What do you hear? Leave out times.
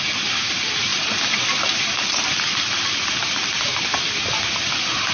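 A steady hiss.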